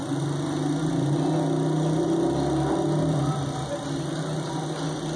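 A steady low hum of an engine or motor running, a little louder in the middle.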